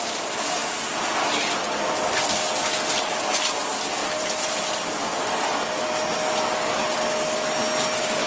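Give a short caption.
Contempo G020-18 bagless cyclonic canister vacuum running on max: a steady motor whine with the clatter of small debris pieces being sucked up through the nozzle and hose.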